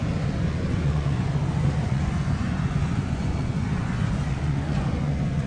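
A steady low hum over an even background noise, unchanging throughout.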